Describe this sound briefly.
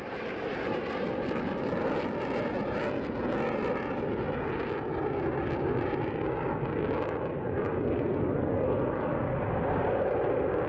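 Twin jet engines of USAF F-15 Eagle fighters, loud and continuous as a jet climbs away from a go-around and passes overhead.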